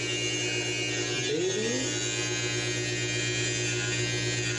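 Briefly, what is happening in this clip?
Electric beard clipper running with a steady, even buzz as it trims a beard.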